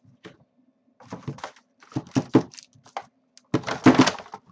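Paper shopping bag being handled and rummaged through, in several short bursts of rustling and knocks, the loudest and longest about four seconds in.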